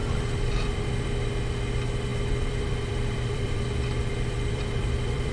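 Steady low electrical hum and hiss of room tone, with a brief noise at the very start.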